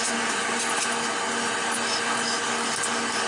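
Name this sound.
hammer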